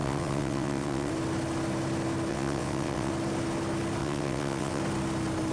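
Piper Archer's engine and propeller heard from inside the cockpit, the engine note rising at the start and then holding steady at a higher speed: the engine run up for the pre-takeoff ground check at about 2000 RPM.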